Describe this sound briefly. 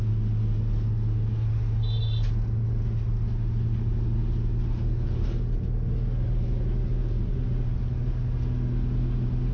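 A bus's engine runs under load.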